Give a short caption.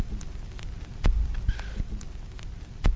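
Vinyl record surface noise.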